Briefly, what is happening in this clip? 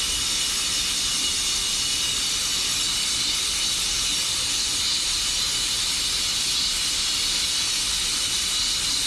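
Handheld plasma cutter cutting steel plate: a steady, loud hiss of the air-plasma arc that starts abruptly as the arc strikes, with a faint high whine in it.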